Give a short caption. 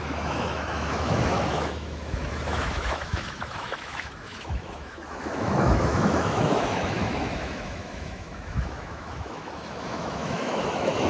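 Small waves lapping and washing up a sandy beach.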